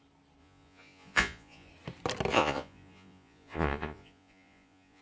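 Batter-coated kitchen utensils knocking and clattering against a dish: one sharp knock, then a short rattling run of knocks, then another brief clatter.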